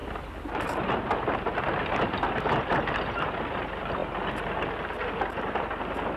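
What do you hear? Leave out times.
Horse-drawn wagon rolling along a dirt street.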